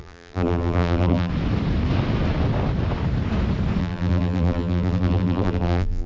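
Wind buffeting the microphone, with rushing water, as a bass boat runs fast across open lake water. The noise starts suddenly about half a second in and cuts off near the end.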